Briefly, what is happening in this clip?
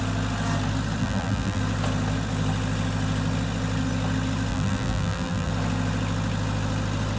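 Compact tractor engine running steadily as its front-end loader pushes against a tree stump.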